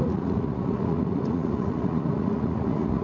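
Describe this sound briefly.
Steady low cabin rumble of a Boeing 737-800 taxiing: its CFM56 engines running at idle thrust and the wheels rolling on the taxiway, heard from inside the cabin over the wing.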